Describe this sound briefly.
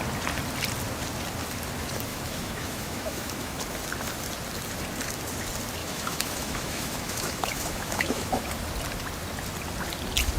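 A Japanese macaque sitting in shallow pond water, stirring it with its hands as it forages: faint small splashes and drips scattered throughout, over a steady low hiss.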